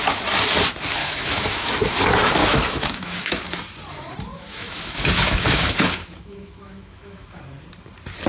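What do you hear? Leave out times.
Packaging being unwrapped by hand: plastic wrap and a foam sheet crinkling and tearing in irregular bursts, with small clicks of the box being handled.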